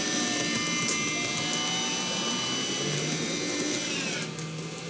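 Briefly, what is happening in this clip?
Small electric motors of DCC-controlled N-scale model trains whining as they run, the whine rising in pitch as a train speeds up and falling as it slows, with wheels rumbling on the track.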